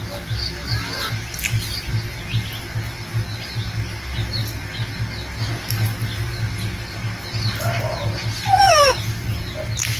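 Small birds chirping faintly over a low steady hum, then near the end a single loud falling animal call about half a second long, followed by a sharp click.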